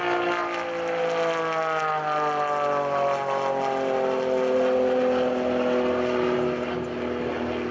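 Pitts S-1S aerobatic biplane's four-cylinder Lycoming engine and propeller droning in flight. About half a second in, a higher tone rises in, then the pitch slides slowly down over the next few seconds.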